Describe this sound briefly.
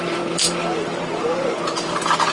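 Metal hand tools clinking against each other and a steel toolbox.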